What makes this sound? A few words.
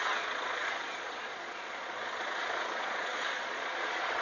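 helicopter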